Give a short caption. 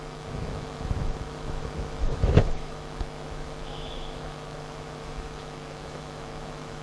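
Steady low electrical mains hum.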